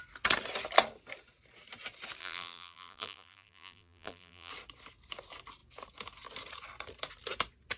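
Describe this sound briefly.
CD booklet paper rustling and sliding against a plastic jewel case as it is tucked into the front cover.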